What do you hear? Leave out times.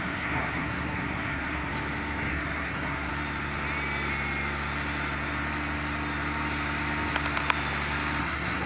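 New Holland T6050 tractor's diesel engine running steadily under load while pulling a four-furrow Kverneland plough.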